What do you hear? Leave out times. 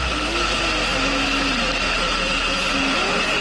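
Electric enduro motorcycle on the move: the electric motor gives a steady high whine over the mechanical rattle of the chain and drivetrain and the tyre noise.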